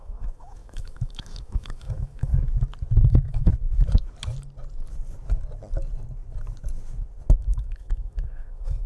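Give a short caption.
Boston Terrier puppy chewing and gnawing on a corded black plastic object: a dense run of clicks and crunches over a dull low rumble.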